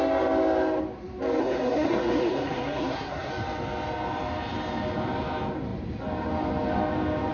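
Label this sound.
train horn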